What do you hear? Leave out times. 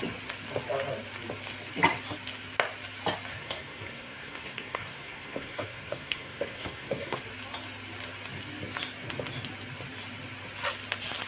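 Chopped garlic and chilies sizzling in oil in a wok, stirred with a wooden spatula that scrapes and taps against the pan.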